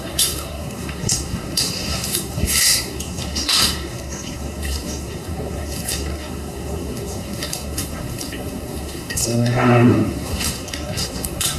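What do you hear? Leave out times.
Scattered small clicks and taps as fruit is cut with a knife and a baby macaque handles and eats the slices, over a faint steady room hum.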